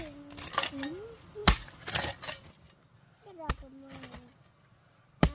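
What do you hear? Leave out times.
Metal hoe blade chopping into loose soil: about six sharp strikes at uneven intervals.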